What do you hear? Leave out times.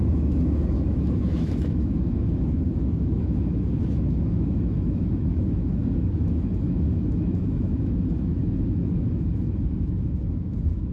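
Boeing 737-900ER landing, heard from inside the cabin: a steady engine and air noise on final.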